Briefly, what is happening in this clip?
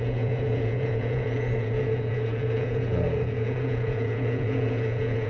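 Electric drive of an Oyler rotisserie smoker turning its racks: a steady mechanical hum with a low drone.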